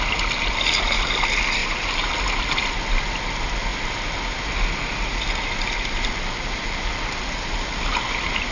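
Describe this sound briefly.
Kayak paddling on a river: a steady rush of moving water with scattered splashes from paddle strokes.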